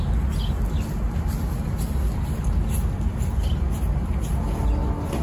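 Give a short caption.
Small birds chirping faintly over a steady low rumble of outdoor background noise.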